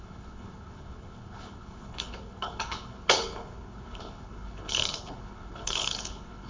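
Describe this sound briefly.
Ratchet wrench running down cylinder head bolts on a Ford small-block engine.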